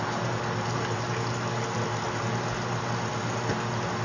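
A running appliance motor: a steady machine hum with a hiss over it, switched on about two seconds earlier and holding level.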